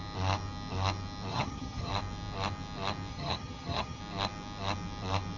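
Tattoo machine buzzing as it shades skin with a pendulum motion, its sound swelling and dipping about twice a second.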